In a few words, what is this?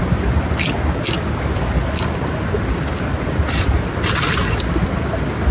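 leaf rustling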